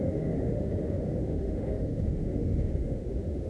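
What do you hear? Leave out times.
Muffled, steady rumble of wind and trail vibration on an on-board camera while a mountain bike rolls down a dirt forest trail.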